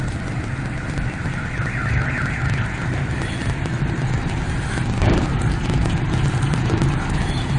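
Battery-powered rail transfer trolley running: a steady low motor hum, with a warbling warning tone sounding at times above it.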